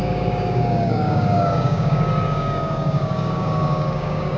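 Hyundai Ioniq Electric's traction motor whining while the car drives slowly, heard inside the cabin over a low rumble. The whine drops slowly in pitch from about a second in. It is a fault: an abnormal whine traced to the electric motor itself.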